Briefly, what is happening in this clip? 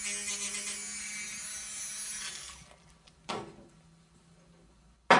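Espresso machine running to make cappuccino.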